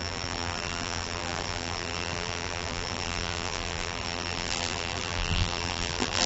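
Jungle insects trilling steadily in a continuous high tone over a low background rumble. Near the end come rustling footsteps in leaf litter on the forest floor.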